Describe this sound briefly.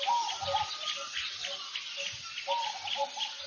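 Outdoor bird chorus with busy chirping throughout.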